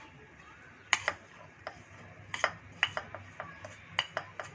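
A metal spoon tapping and scraping against a small ceramic bowl as flour-coated tutti frutti is scraped out into cake batter: a dozen or so sharp, irregular clicks, starting about a second in.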